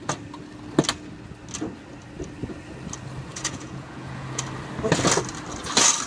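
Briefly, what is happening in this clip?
Street traffic.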